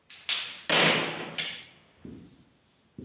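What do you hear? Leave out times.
Marker pen strokes on a whiteboard as words are written.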